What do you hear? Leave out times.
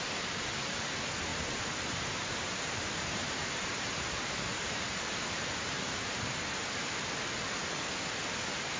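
Tarbela Dam's outlet jets discharging: a loud, steady rush of water and spray.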